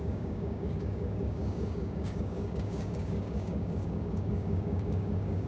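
Inside a moving passenger train: a steady low rumble of wheels and running gear on the track, with a steady hum and a few faint clicks.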